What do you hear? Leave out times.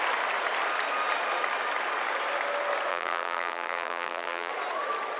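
Large stadium crowd cheering and applauding, with scattered shouts and whoops; the applause slowly dies down.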